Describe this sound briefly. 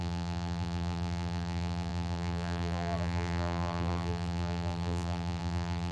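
Pickup truck engine idling with a steady, even low hum.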